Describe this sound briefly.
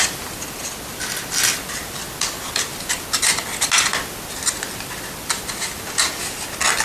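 Paper being folded and creased by hand: scattered crinkles, rustles and sharp crackles with short pauses between them.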